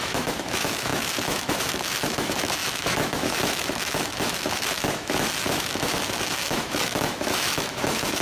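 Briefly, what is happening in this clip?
Fireworks display with shells bursting overhead. A few separate loud bangs come first.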